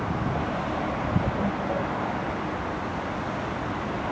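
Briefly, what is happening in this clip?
Freight train hauled by a DB class 155 electric locomotive approaching: a steady rumble that slowly grows louder, with a couple of brief knocks.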